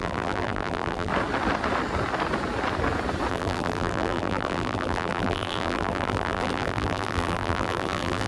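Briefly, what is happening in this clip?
Wind rushing and buffeting over the microphone, with road and engine noise of a Suzuki Access 125 scooter riding at about 65–70 km/h on the last of its one litre of petrol.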